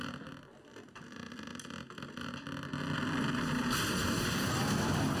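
A ceiling giving way under the weight of a bath after its supporting joist has been cut out: cracking and creaking at first, then a rumble that swells from about halfway, with a rushing hiss of falling debris joining near the end.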